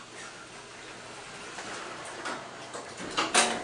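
The sliding doors of a 1970s Otis hydraulic elevator car running closed, ending with a short thump as they shut near the end.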